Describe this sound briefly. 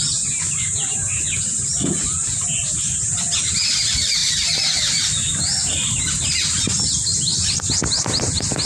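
Many small birds chirping and calling continuously, over a steady high-pitched hiss.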